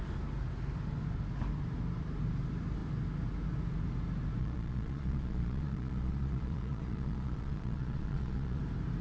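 Steady low rumble inside a Shanghai Metro Line 15 subway carriage with its doors closed.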